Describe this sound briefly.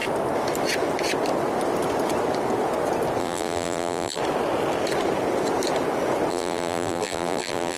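Knife blade cutting into a small wooden stick in short, sharp strokes at an irregular pace.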